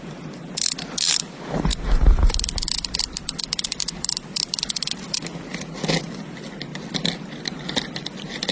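Close rustling and scraping with runs of rapid clicks as fishing line is pulled in by hand and worked onto a small ice-fishing reel, with a strong fish on the line. It starts about half a second in and thins out toward the end.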